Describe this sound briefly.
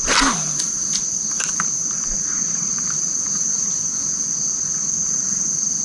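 Insects singing steadily in one continuous high-pitched tone.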